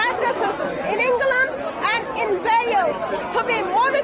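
People talking, several voices at once.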